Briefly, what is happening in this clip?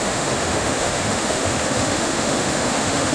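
Small waterfall pouring over rocks and splashing into a shallow pool: a steady rush of water.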